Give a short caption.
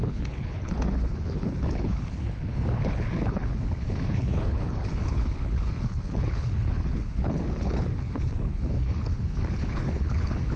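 Strong wind rumble on a GoPro microphone as a mountain bike rides fast down a dirt trail, with frequent short clatters and knocks from the tyres and bike over bumps.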